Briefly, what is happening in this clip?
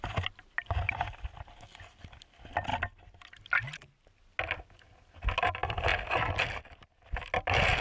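Water sloshing and gurgling around a GoPro in its waterproof housing as it is dipped under river ice, with knocks and scrapes of the housing against ice and stones.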